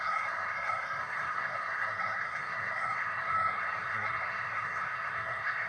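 HO scale model diesel locomotives running past with a steady diesel engine drone and a constant high whine.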